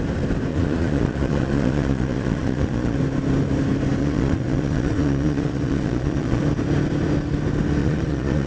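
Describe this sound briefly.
Suzuki Bandit motorcycle cruising at a steady speed, its engine note holding an even pitch under heavy wind rush on the microphone. The rider finds it running better and more responsive on the throttle since its fuel filter was changed.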